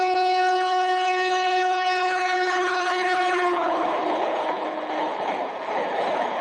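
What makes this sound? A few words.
train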